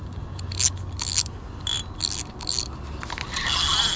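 Spinning reel being cranked to wind in line, a rhythmic clicking of about two or three ticks a second over a low steady hum, with a brief hiss and short high tone about three and a half seconds in.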